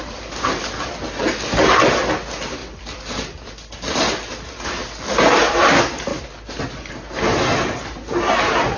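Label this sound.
plastic bag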